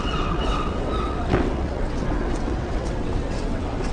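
Town-street background noise: a steady low rumble with faint, indistinct voices of passers-by.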